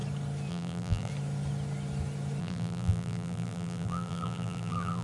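Distant African fish eagle calling: a short run of yelping notes about four seconds in, with faint high bird trills and a steady low hum underneath.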